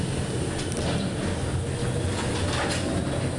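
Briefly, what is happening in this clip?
Electric rack-railway railcar heard from inside the car, pulling away.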